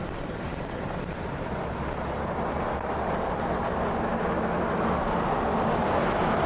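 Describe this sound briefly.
A 1969 Camaro with a 572 cubic-inch twin-turbo big-block V8, cruising gently on the road.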